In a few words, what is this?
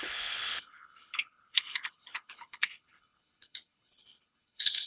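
grinder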